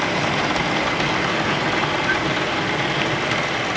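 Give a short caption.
Lima OO-gauge model diesel locomotive running along the track, its electric motor and wheels giving a steady whirr.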